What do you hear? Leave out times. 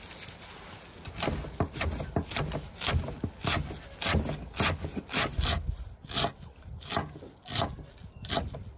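Chef's knife chopping fresh parsley and dill on a wooden cutting board.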